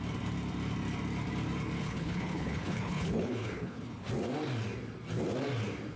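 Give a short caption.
Kawasaki Z1100R air-cooled inline-four idling through a Marshall endurance aftermarket muffler. It is blipped in short throttle revs, each rising and falling quickly.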